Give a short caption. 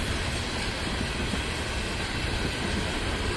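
Freight train's tank cars and a covered hopper rolling past, their steel wheels on the rails making a steady, loud, low rolling noise that never lets up.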